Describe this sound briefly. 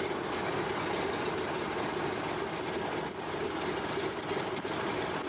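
Bushmaster 2000 Trimotor's Pratt & Whitney R-985 radial engines running steadily at low power, heard from inside the cockpit.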